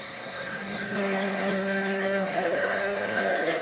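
A small electric motor appliance running steadily with a loud whirring hum, getting louder about a second in.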